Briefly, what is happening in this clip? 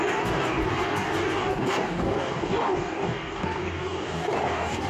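A child's school backpack being handled and zipped: fabric rustling and the run of a zip, with a few short clicks and knocks as the bag and its water bottle are packed.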